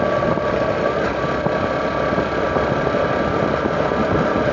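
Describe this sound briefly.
Motorcycle engine running steadily while riding at an even speed, with wind and road noise.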